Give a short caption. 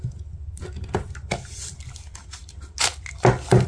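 Plastic shrink-wrap being picked at and torn off a deck of tarot cards. Scattered crinkles and sharp clicks.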